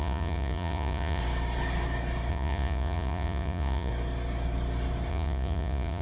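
Inside a MARTA rapid-transit rail car running at speed: a steady low rumble with a steady hum of several tones over it.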